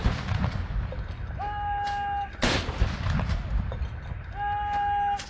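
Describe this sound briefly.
WWII-era M5 3-inch field guns firing 75mm blank rounds of black powder in a gun salute.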